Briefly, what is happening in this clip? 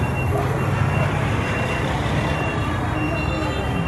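Town street traffic: motorcycle engines and other small vehicles running and passing, with people's voices in the background.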